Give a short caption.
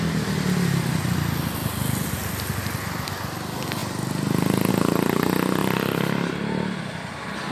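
Street traffic: vehicles driving past at a city intersection, engines humming over tyre and road noise.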